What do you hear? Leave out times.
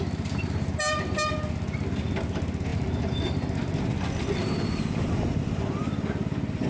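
A miniature ride-on railway's locomotive sounds its horn.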